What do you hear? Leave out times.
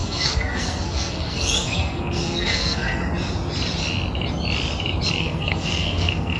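Frogs and birds calling: a steady, high-pitched pulsing trill with scattered short bird chirps over it, and a low steady rumble underneath.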